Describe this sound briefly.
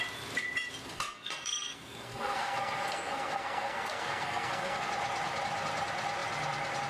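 Metal lathe running steadily with a held tone.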